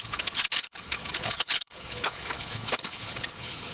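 Screws being driven into an alternator's voltage regulator with a cordless drill/driver: irregular clicks and rattles of the bit, screws and metal housing, turning quieter and steadier near the end.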